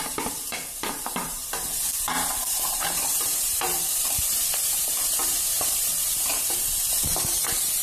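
A wooden spatula knocks and scrapes in quick taps as chopped carrots are pushed off a plate into a pressure-cooker pan. Then diced vegetables sizzle steadily in butter over a high flame while being stirred, with an occasional knock of the spatula on the pan.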